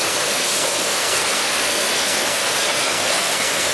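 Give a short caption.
Steady rushing wind noise over the microphone of a camera mounted on the outside of a Robinson R44 helicopter in flight, an even hiss with no distinct rotor beat standing out.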